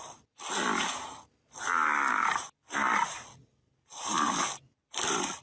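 American bison grunting: six low, rough calls of under a second each, coming about once a second.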